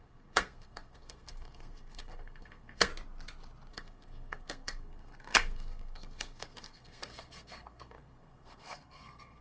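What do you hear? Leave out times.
Wrapping being torn and crinkled off a Panini Anthology Hockey trading-card box, with rustling and sharp clicks of the cardboard being handled.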